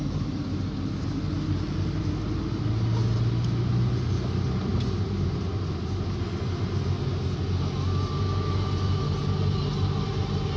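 A steady low rumble with a low hum.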